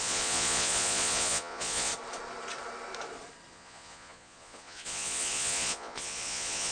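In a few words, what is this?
airbrush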